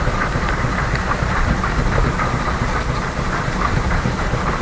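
Steady low rumble of wind buffeting the microphone on a small open fishing boat at sea, with a few faint clicks and knocks from fishing tackle.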